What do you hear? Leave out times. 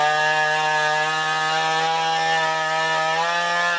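Stihl two-stroke chainsaw revving up and down between idle and full throttle while cutting through teak branches.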